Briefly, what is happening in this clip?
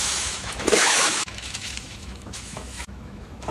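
Several separate bursts of crisp paper rustling and crinkling: a paper towel pressed onto a fish fillet on a plastic cutting board, and baking parchment pulled from its box and spread over a baking tray.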